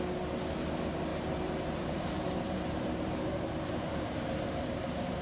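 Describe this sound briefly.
New Holland FX48 forage harvester running steadily under load, its engine and chopping header working through standing maize for silage.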